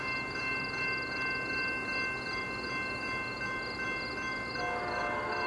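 Approaching Norfolk Southern freight train with C44-9W and AC44C6M diesel locomotives: a steady low rumble with several steady high tones above it, and more tones joining about four and a half seconds in as it draws nearer. Rhythmic high chirping runs underneath throughout.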